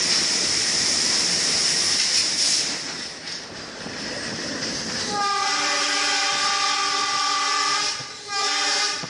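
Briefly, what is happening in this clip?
Passenger train running through a tunnel, heard from inside the carriage: a steady loud rumble of wheels on rails.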